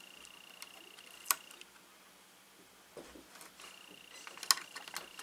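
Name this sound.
toy figure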